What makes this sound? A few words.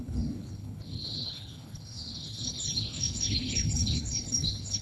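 songbird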